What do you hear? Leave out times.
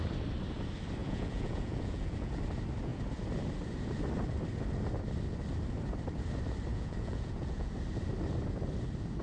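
Steady low rumble of a vehicle driving at road speed, heard from the vehicle itself: engine and tyre noise on a wet road, with some wind noise and a faint steady high whine.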